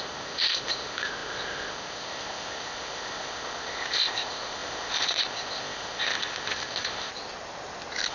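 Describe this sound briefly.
Small steel knife carving the point of a wooden bow-drill spindle.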